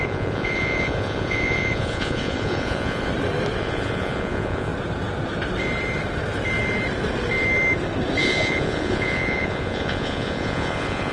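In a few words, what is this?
reversing beeper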